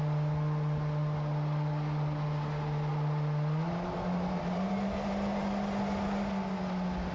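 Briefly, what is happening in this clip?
Boat motor running at speed. Its pitch drops and climbs back several times as the throttle is eased and opened again, over a steady rushing noise.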